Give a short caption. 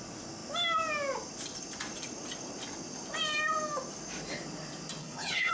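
A cat meowing again and again.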